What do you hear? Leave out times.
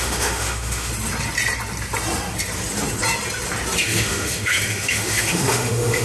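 Handfuls of grain pouring, scattering and being rubbed over metal mandala-offering plates: a steady patter of small rattles, scrapes and clinks.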